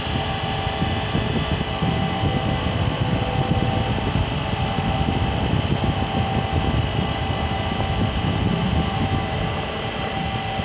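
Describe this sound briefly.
Spiral slotting machine running steadily: its spindle motor whines at a constant pitch over a dense mechanical running noise as the small end mill cuts a spiral slot into a rotating metal tube.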